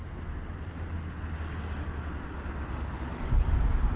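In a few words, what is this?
whistle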